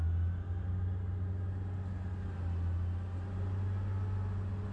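Diesel engine of a Sany truck-mounted concrete pump running with a steady low drone. A few faint, wavering whining tones sit above it.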